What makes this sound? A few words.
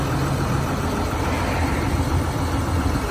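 tractor engine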